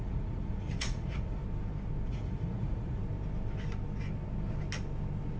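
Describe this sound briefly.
Wet cotton bud rubbing over the surface of an agar plate in a plastic petri dish to collect spores. It makes a few soft scratchy strokes, with sharp light clicks of the plastic dish.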